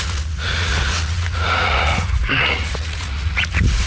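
A man breathing hard from exertion, with strained breaths and one louder grunt about two and a half seconds in.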